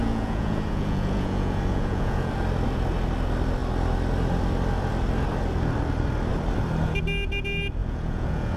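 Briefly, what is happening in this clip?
Triumph Speed 400's single-cylinder engine and exhaust running steadily under way at road speed.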